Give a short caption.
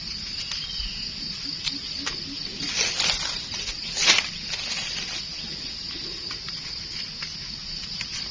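A steady, high insect drone.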